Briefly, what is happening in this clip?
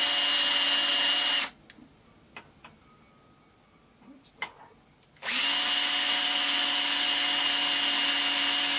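Handheld power drill boring a tap-drill hole for a 4 mm screw into the cast-iron table of a Bridgeport milling machine.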